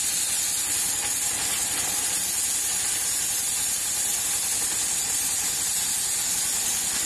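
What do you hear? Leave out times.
Sawmill band saw running steadily.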